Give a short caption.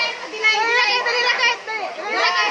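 Several young children's high voices chattering and shouting over one another.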